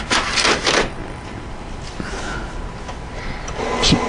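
Epson WorkForce WF-7520 inkjet printer starting a print, with a quick run of mechanical clicks and ticks in the first second, then running quietly.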